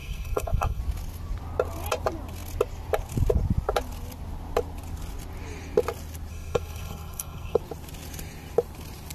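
A series of sharp, irregular knocks, roughly one every half second to a second, each with a short ringing tone, over a faint steady low hum.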